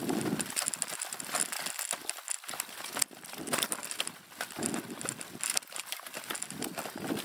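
Bicycle ridden over a rough, rutted dirt track: tyres rolling over the ground and the bike and its bouncing camera boom rattling and knocking, with frequent sharp clicks and uneven low rumbles.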